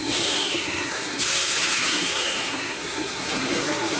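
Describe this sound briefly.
Christ automatic gantry car wash running on a car: a steady mechanical noise with a constant whine.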